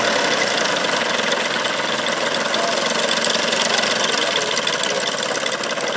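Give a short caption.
The engine of a large scale Aviatik Berg biplane model idles as it taxis, its pitch rising and falling a little.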